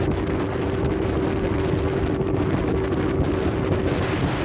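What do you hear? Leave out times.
Outboard motor of a small jon boat running steadily at cruising speed, with wind rushing over the microphone. The sound dips briefly a couple of times.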